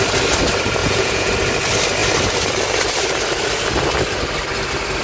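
A fishing boat's engine running steadily at idle, a constant low hum.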